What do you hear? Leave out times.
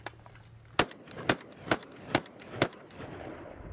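Semi-automatic pistol shots.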